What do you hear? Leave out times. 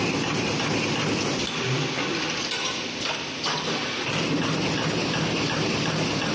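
Automatic playing-card die-punching machine running steadily, its punch head striking in a quick, even rhythm as it cuts printed card sheets into cards.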